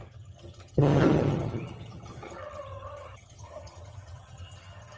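A little water poured into a pot of simmering chicken karahi gravy: a sudden splash and sizzle about a second in that fades away over a second or two, over a low steady hum.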